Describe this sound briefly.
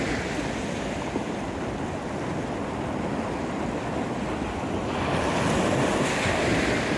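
Small surf breaking and washing up a sandy beach.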